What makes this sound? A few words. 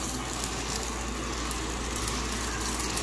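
sprayer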